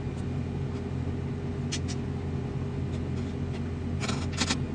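Steady low mechanical hum of kitchen background noise. A single light click comes about two seconds in, and a short rattle of clicks, like utensils or a container being handled, about four seconds in.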